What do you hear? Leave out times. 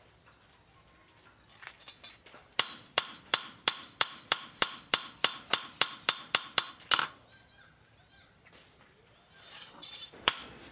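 Hand hammer striking a steel cleaver blade on a steel stake anvil, shaping the blade, with a bright metallic ring on each blow.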